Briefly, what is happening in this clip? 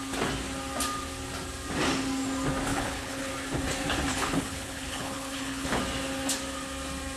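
Thermoforming production machinery running: a steady hum under frequent, irregular clanks and clicks.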